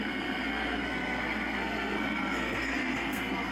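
Static hiss from the speaker of a 1978 Hitachi CU150R solid-state colour portable TV receiving no station, growing a little louder, with a couple of faint clicks in the second half.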